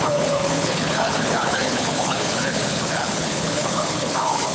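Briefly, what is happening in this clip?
A stainless-steel sesame cleaning and washing line running: a loud, steady mechanical din with a low hum, with voices talking in the background.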